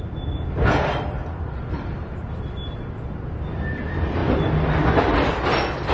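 Rail train of flatcars loaded with stacked rail rolling slowly past: a steady low rumble of steel wheels on the track, with louder noisy surges about half a second in and again over the last two seconds or so.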